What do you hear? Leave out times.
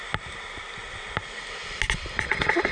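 Loaded freight wagons of a pulp train rolling past, heard as a steady hiss with sharp metallic clicks and knocks.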